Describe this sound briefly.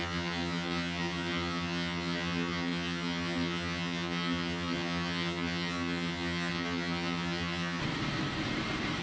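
Boeing 777 taxiing with its jet engines at idle, heard from a cabin seat by the wing: a steady low rumble and hiss with a faint steady high whine.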